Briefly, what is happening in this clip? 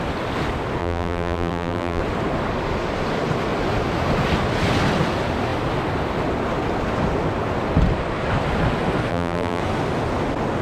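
Rushing white water of a class 3 rapid breaking around an open canoe's bow, with waves splashing against the hull.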